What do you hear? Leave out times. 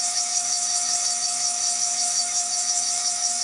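High-speed CNC milling spindle running steadily while a sharp, freshly reground cutter engraves the glass of a beer bottle: a high-pitched whine over a steady lower tone.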